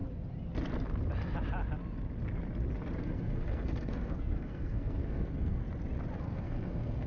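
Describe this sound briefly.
Mountain bike rolling fast over dirt and gravel: continuous tyre rumble with wind buffeting the microphone.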